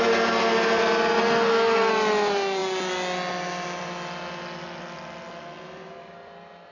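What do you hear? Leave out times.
Small engines of several radio-controlled pylon-racing model airplanes running flat out, their pitch rising and falling as they pass.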